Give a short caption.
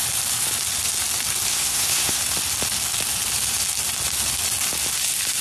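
Ribeye steaks sizzling steadily on hot cast iron in a kamado grill, the high-heat searing of the meat.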